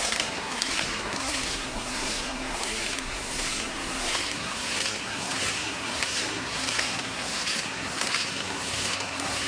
Skwer 1 Dywizji Pancernej WP, Warszawa, Pologne - Multimedialne Park Fontann (a)
Multimedialne Park Fontann (a), Warszawa
Warsaw, Poland, 17 August 2013, ~12:00